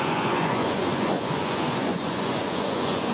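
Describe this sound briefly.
Shinkansen train approaching and passing at speed.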